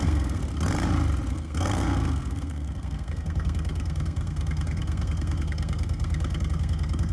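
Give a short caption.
Cold start of a stock-exhaust 2006 Harley-Davidson Electra Glide's V-twin.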